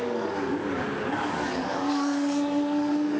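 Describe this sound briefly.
Car engines revving and passing by, their pitch sliding up and down again and again, with a short run of rapid clicks late on.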